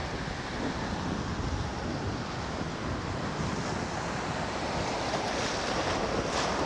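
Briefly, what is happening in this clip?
Ocean surf breaking and washing up the beach, with wind buffeting the microphone.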